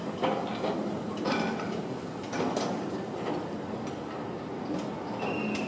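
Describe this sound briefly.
Sumitomo SC500 crawler crane running steadily as it handles a steel plate hung on its chain, with repeated metallic clanks and several short high squeals over the machine's drone.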